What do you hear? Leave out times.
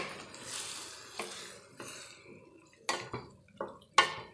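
Chopped vegetables sizzling in a kadai while a wooden spatula stirs them, knocking and scraping against the pan.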